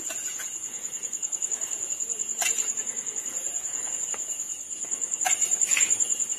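Crickets chirping in a steady, fast-pulsing high trill, with a few faint clicks about two and a half seconds in and again near the end.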